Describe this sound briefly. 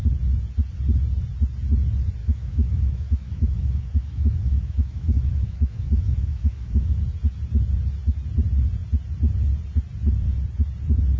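Stethoscope recording of a child's cervical venous hum: a continuous low hum with the heartbeat pulsing steadily through it. This is a normal finding, the most common continuous murmur in children.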